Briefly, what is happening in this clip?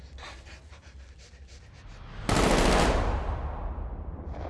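Gunfire.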